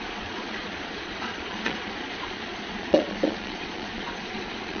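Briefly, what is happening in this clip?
Marinated mutton pieces sizzling steadily in a kadai of hot oil and spice paste, with occasional sharp knocks of a wooden spatula against the pan.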